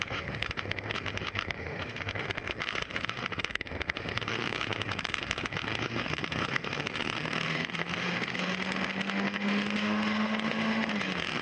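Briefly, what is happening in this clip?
Motorcycle engine running while riding.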